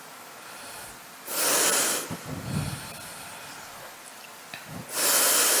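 A Quran reciter drawing two deep, audible breaths close to the microphone between phrases of a mujawwad recitation, one about a second in and one near the end, with a short low sound just after the first.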